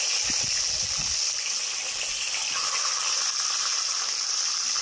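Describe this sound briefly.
Pieces of rohu fish frying in hot mustard oil in a metal kadai.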